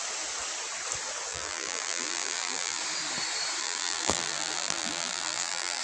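River water flowing, a steady rushing sound, with a single sharp click about four seconds in.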